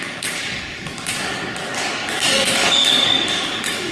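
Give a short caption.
Table tennis ball clicking against table and bats.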